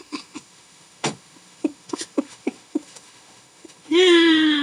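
A woman laughing: a quick run of short chuckles, a few scattered ones, then a drawn-out high sound that falls slightly in pitch near the end.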